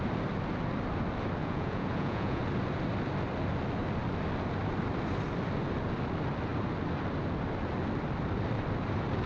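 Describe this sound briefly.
Wind rushing over a microphone on the outside of a moving Toyota MR2 mk2.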